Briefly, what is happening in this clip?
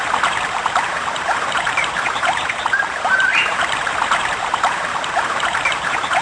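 Looped nature ambience.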